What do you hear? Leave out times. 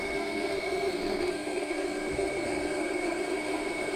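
Fellow Opus 40 mm conical burr grinder grinding a 16 g dose of coffee beans.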